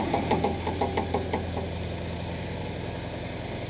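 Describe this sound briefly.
John Deere backhoe's diesel engine running steadily.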